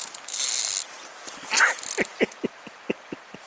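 Salmon reel's drag howling as a hooked salmon pulls line off, stopping after about a second. Later comes a run of about nine short, sharp ticks over the last two seconds.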